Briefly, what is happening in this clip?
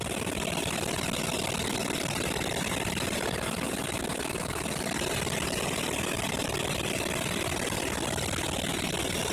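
Helicopter in flight: loud, steady engine and rotor noise.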